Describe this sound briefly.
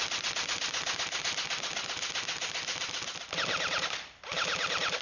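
AK-47 airsoft electric gun (AEG) with a metal gearbox firing on full auto.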